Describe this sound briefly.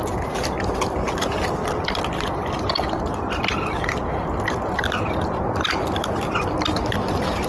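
Young raccoons moving about on a wooden deck: scattered light clicks and taps, with a few short faint squeaks.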